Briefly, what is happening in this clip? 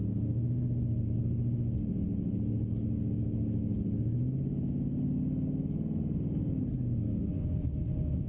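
Car engine and exhaust at low speed, heard from outside the car, the engine note rising and falling several times as the car accelerates and eases off, over steady low rumbling road and wind noise.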